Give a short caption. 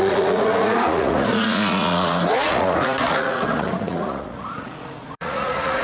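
Performance car engines revving hard as the cars accelerate past one after another, the pitch climbing and dropping with each gear change, with abrupt breaks between passes.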